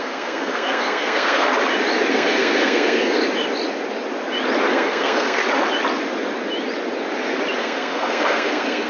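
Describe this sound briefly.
Small sea waves washing onto a sandy beach.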